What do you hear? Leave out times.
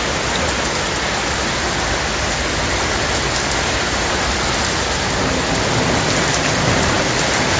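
Heavy rain pouring down in a steady hiss, a downpour during a thunderstorm.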